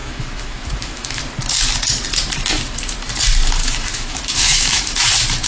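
Shiny foil wrapper of a Chronicles basketball card pack crinkling in the hands in a run of short rustles as it is handled and torn open.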